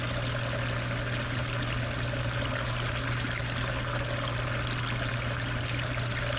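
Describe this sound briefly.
Steady, faint rush of moving pond water heard underwater, with a steady low hum beneath it.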